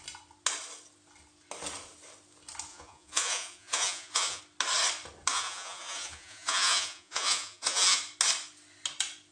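Wooden spoon scraping chopped vegetables off a plastic cutting board into a pot, in a dozen or so short, sharp scraping strokes with light knocks of the spoon against the board.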